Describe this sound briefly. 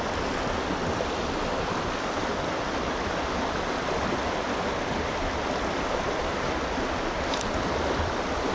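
Mountain stream flowing over a riffle: a steady, even rush of running water.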